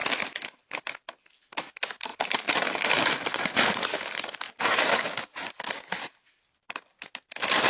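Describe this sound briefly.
Cloth rustling and rubbing against a phone's microphone as the phone is handled close against clothing, in irregular bursts broken by sudden silent gaps.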